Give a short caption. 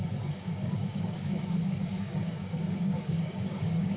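Steady low rumble of background noise picked up by an open microphone, with no distinct events.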